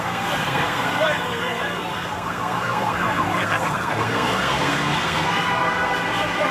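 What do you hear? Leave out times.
Emergency vehicle sirens sounding, at times with a rapid wavering tone, over voices and a steady low hum.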